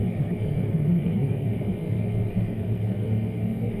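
Diesel engine of a large tractor pulling dirt scraper pans, running steadily, heard from inside the cab. Its pitch wavers a little for the first couple of seconds, then holds steady.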